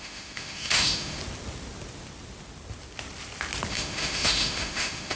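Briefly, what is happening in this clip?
Plastic packaging, a clear bag and bubble wrap, crinkling and rustling as it is handled and pulled open.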